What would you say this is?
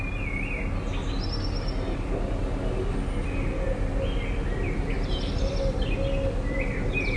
Soundscapes > Urban
Morning urban noise, birds, bells on a small city square
Recorded with Sony ICD-SX1000 at 5AM